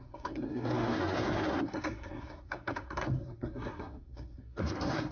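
Domestic sewing machine running a zigzag stitch on stretch fabric in one burst of about a second and a half. Then come a string of short clicks and rustles as the fabric is pulled out from under the presser foot.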